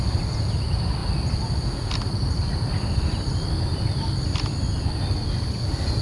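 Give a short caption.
Steady high-pitched insect drone with an even low rumble underneath and a few faint clicks.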